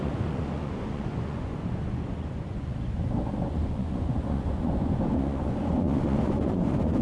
Sound of the waves, Traffic Sound, Thunder
Zoom H2n MS+XY
8 September 2014, 14:13